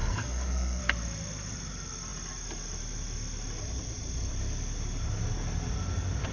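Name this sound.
vehicle engine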